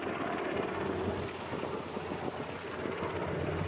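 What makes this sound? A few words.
helicopter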